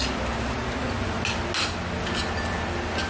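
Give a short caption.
Forks and spoons clinking and scraping on plates while eating: a handful of sharp clinks.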